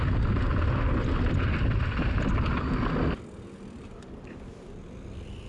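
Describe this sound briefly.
Wind buffeting the camera microphone and tyres rolling over a dirt and gravel trail on a fast mountain-bike descent, a loud steady rush with a hiss that comes and goes.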